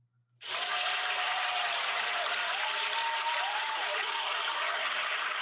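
Recorded crowd applause, steady clapping that cuts in abruptly about half a second in.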